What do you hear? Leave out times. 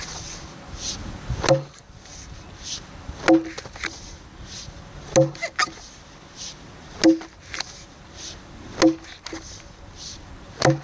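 Jersey-pattern axe chopping a notch into a log to buck it.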